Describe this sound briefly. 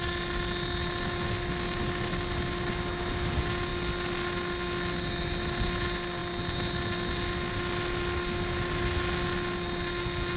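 A HobbyKing Breeze FPV model plane's electric motor and propeller running at cruise, heard from on board as a steady whine over wind rush on the microphone.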